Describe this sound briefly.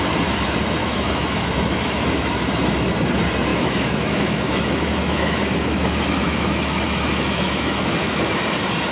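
Loaded ore train of EMD diesel road-switcher locomotives (GP40-2, GP40 and GP39) hauling heavy gondolas across a wooden trestle: steady noise of the engines and rolling wheels.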